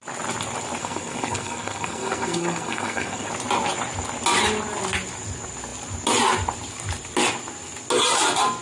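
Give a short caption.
Metal spatula clacking and scraping against a metal pan as a shrimp and long-bean coconut curry is stirred.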